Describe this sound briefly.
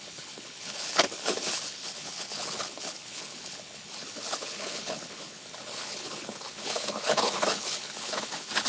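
Hedgehog burrowing through loose shavings bedding: soft, irregular rustling and crackling of the shavings.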